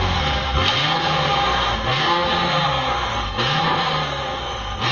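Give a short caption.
Mercedes-AMG GLE43 Coupe's twin-turbo V6 through an Armytrix valvetronic exhaust, idling steadily.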